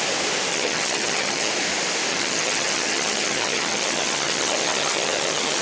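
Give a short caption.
Waterfall and rocky stream: a steady, even rush of falling and running water.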